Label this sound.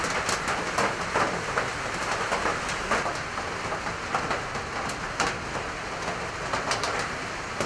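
rain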